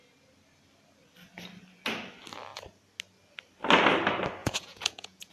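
Rustling and scraping noises with a few sharp clicks and knocks, loudest in a burst about three and a half seconds in, as a cat pushes at a black bag or box while the camera is handled close by.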